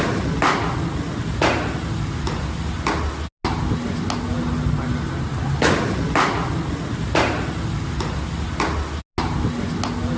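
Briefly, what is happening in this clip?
Fastballs smacking into a catcher's mitt.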